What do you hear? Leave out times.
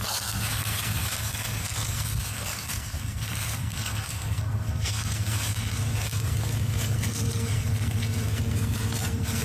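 Footsteps and rustling in tall dry grass, over a steady low hum.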